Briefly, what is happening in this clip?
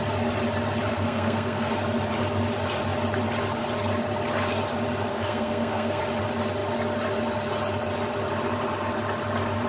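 Brown sauce bubbling and sizzling in a nonstick wok over a gas burner, with a spatula scraping the pan a few times. A steady mechanical hum runs underneath.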